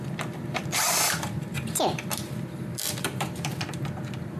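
Cordless drill/driver backing screws out of a plastic grille shroud: a short burst of the motor about a second in, then a quick falling whine near two seconds and a sharp click near three, with small ticks of the bit and screws between.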